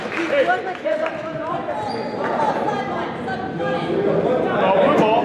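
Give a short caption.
Basketball bouncing on a gym floor during game play, with players and spectators talking throughout.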